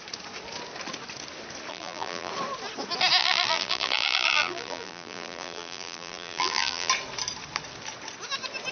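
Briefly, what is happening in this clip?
Goats bleating, a handful of separate wavering calls.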